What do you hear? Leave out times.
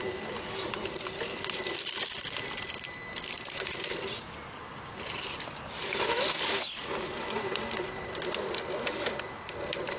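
A dove cooing in the background.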